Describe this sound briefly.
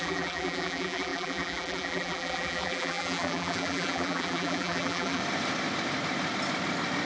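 Truck engine running steadily to power the truck-mounted crane as it lifts a timber roof truss.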